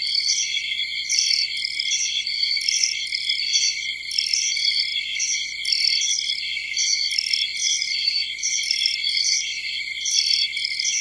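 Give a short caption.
Crickets chirping in a steady, high-pitched chorus of evenly repeating chirps, a night-time ambience.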